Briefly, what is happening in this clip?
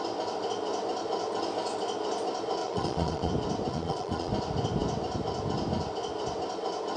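A 1/16 RC Tiger I tank's on-board sound unit plays a steady simulated engine idle through its speaker.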